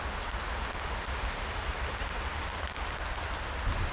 Piatkowo district, path to Marysienki alotments - umbrella at work
rain drops falling from leaves on my umbrella. all kinds of rain sounds. gentle swoosh, small drops, fat drops, trickles, water gurgling in a drain. damp air carries sounds somewhat differently.